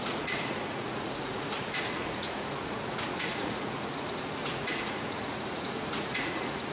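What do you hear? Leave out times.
Shanklin OMNI-G automatic side-seal shrink wrapper running.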